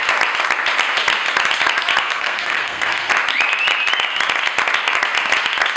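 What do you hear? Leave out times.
Audience applauding steadily.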